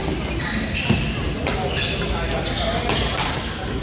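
Badminton rally: several sharp racket strikes on a shuttlecock at uneven intervals, with players' voices in the background.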